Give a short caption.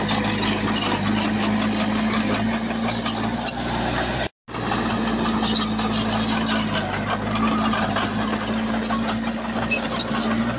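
Heavy earthmoving machine's diesel engine running steadily under work, with constant rattling and clatter.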